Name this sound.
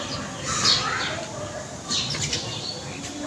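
birds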